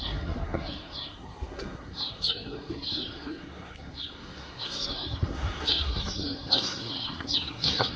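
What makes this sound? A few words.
bird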